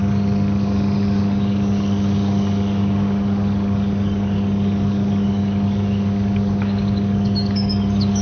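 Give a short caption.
A steady low hum made of several even tones that never changes.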